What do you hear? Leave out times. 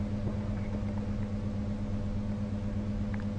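Steady low hum with a light hiss of room tone, with a few faint ticks.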